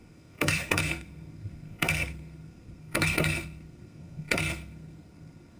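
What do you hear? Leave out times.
AK-47 and AR-15 rifles firing single shots at irregular intervals, about eleven in all.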